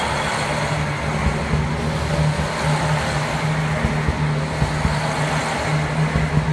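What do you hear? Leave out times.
KiHa 261 series diesel railcar idling.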